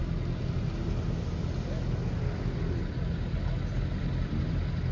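Off-road vehicle's engine running steadily, a low rumble.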